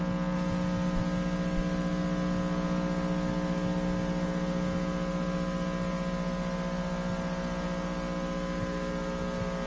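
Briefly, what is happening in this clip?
Steady electrical mains hum, a low buzzing drone with a thin high whine above it, unchanging throughout.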